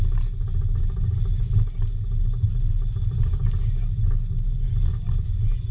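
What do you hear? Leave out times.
Steady low rumble of a moving railway passenger coach, heard from on board, with wind buffeting the microphone. It runs on without breaks or rhythm.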